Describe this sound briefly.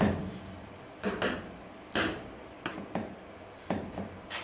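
Wooden snap mousetrap knocking and scraping on concrete as the mouse caught in it moves, about a dozen irregular knocks.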